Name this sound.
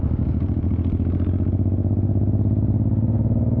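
motorcycle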